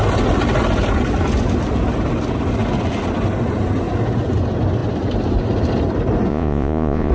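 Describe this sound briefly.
Automatic car wash heard from inside the car under the glass sunroof: a steady rumble and hiss of washing water and machinery.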